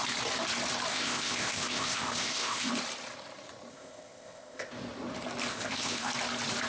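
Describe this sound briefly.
Kuppet twin-tub portable washing machine's wash tub agitating towels in soapy water: churning, sloshing water over a steady motor hum.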